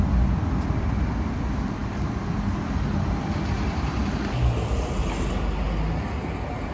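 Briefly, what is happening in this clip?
Outdoor town-street ambience.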